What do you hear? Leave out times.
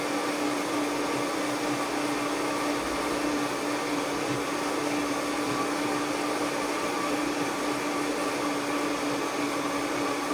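Vita-Mix Total Nutrition Center blender running at high speed, churning a liquid tahini and tamari dressing until it emulsifies. A steady motor whine.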